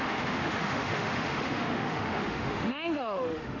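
Heavy truck driving past close by: a loud, steady rush of engine and road noise that stops abruptly about three seconds in.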